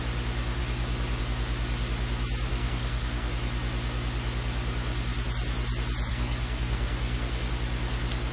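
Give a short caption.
A steady hiss with a low electrical hum under it, unchanging throughout; no other sound stands out.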